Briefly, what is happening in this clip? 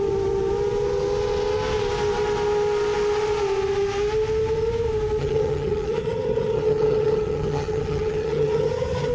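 The motors and propellers of a 7-inch FPV quadcopter (Emax Eco II 2806.5 motors, HQ 7x3.5x3 props) at steady cruise throttle: a continuous whine that drifts slightly up and down in pitch as the throttle changes, over low wind noise.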